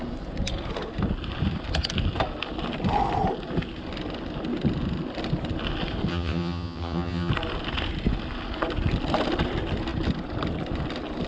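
Mountain bike being ridden along a forest track: steady tyre noise with frequent clicks and rattles from the bike over bumps, and wind on the microphone.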